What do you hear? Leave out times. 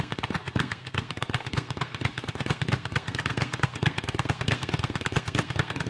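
Speed bag being punched in a fast, unbroken rhythm.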